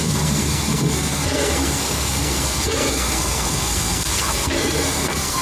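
Climax geared steam locomotive No. 1694 hissing steadily, with steam leaking from around its cylinders. A dull low thud comes about every second and a half.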